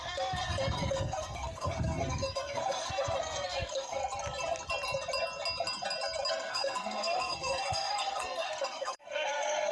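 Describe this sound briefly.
A flock of sheep and goats bleating again and again, many animals calling over one another.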